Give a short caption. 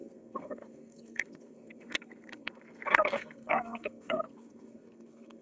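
Infant macaque nursing at its mother's chest, giving short squeaky whimpers in a handful of brief bursts.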